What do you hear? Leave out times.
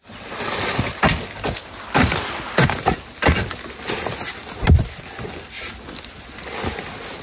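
A digging tool striking into earth.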